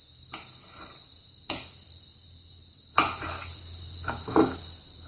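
Kitchen knife chopping tomato pulp against the bottom of a glass bowl: a few scattered clicks at first, then a quicker run of knocks and taps in the second half.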